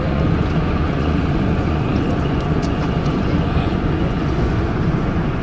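Steady low drone of a boat engine on the river, mixed with wind noise.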